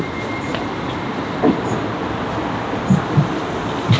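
A DLR light-rail train running at the station platform: a steady, even noise of wheels and motors.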